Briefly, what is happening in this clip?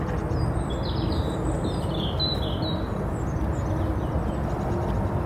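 Footsteps walking on a tarmac path over a steady outdoor background hiss, with small birds chirping now and then.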